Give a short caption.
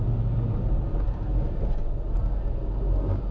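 Komatsu PC88 excavator's diesel engine running steadily under working load, a constant low drone.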